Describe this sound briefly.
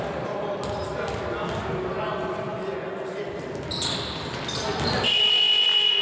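Basketball being played in an echoing gym hall: players' voices and ball bounces on the hardwood floor.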